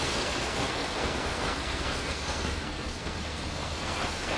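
Intermodal freight train of trailers on flatcars rolling past: a loud, steady rumble and rattle of the cars' wheels on the rails.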